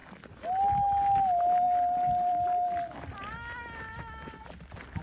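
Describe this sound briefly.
A high voice calling out in long, held notes.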